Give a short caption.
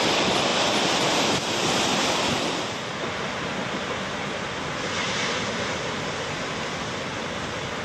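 Heavy surf breaking on a rocky shore, a continuous rushing wash of waves.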